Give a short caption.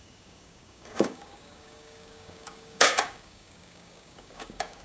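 Buttons and keys of a Sangean VersaCorder cassette recorder being pressed.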